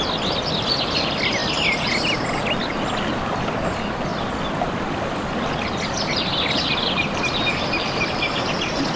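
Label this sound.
birdsong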